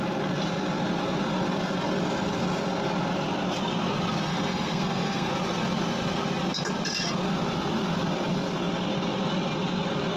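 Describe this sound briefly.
Steady mechanical hum in the background, with a few short metallic clinks as lead-acid battery plates are handled.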